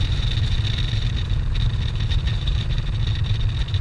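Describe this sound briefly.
A motorcycle riding at road speed, heard from a camera mounted on the bike: the engine runs steadily under a heavy, low rumble of wind on the microphone.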